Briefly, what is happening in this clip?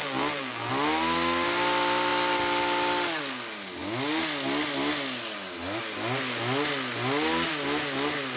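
Tanaka TBH-2211 hedge trimmer's 22cc two-stroke engine being revved.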